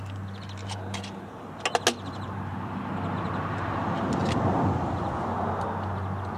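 A vehicle passing by, swelling to its loudest about two-thirds of the way through and then fading. About two seconds in there are three quick sharp clicks, over a steady low hum.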